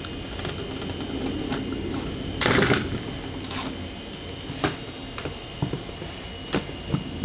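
A utility knife and a thin spring-steel flex plate handled on a wooden bench: one short, loud scrape about two and a half seconds in, then scattered small clicks and taps, over a steady background hum.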